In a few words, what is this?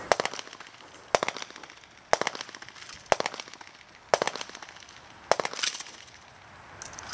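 gunfire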